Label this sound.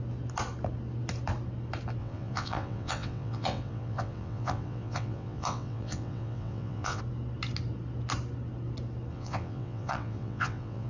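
marker in slime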